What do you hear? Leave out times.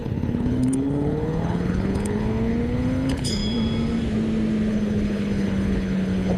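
2021 Kawasaki ZX-10R's inline-four engine accelerating.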